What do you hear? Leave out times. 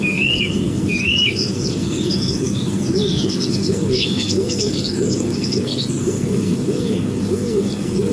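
Small garden songbirds calling and singing on and off: short chirps and several quick trills of rapidly repeated notes.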